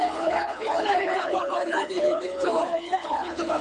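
A group of people's voices, mostly women, talking and calling out over one another at once.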